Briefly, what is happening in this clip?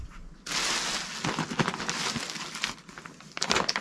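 Plastic bags rustling and crinkling as plush toys are pulled from a bag.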